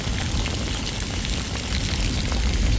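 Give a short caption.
Small birds chirping in short, repeated falling calls over a faint low rumble.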